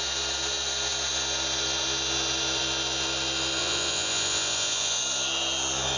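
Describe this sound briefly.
Cordless orbital car polisher running steadily at a constant speed, its orange medium foam pad working an all-in-one polish over a painted side-mirror cap to cut out marks in the paint.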